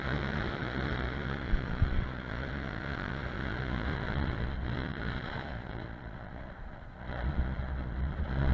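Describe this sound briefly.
Wind rushing over the camera microphone.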